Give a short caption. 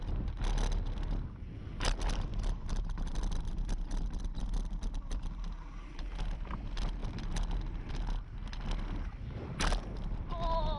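Mountain bike riding fast down a dirt trail: wind buffets the microphone in a steady deep rumble over the hiss of the tyres on dirt, with frequent sharp clicks and knocks as the bike rattles over bumps.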